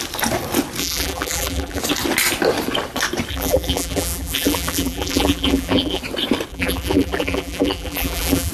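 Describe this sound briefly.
Close-up chewing and crunching of crispy breaded Korean hot dogs by two people: many quick, irregular crunches and wet mouth sounds.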